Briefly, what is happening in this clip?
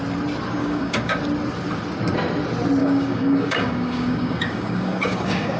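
Scattered metallic clicks and clinks of new disc brake pads being seated by hand in the caliper bracket against the rotor.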